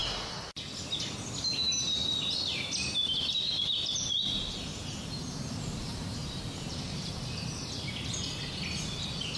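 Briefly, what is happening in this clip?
Songbirds singing outdoors in bursts of quick, twittering chirps, phrase after phrase, over a steady low rumble of outdoor background noise.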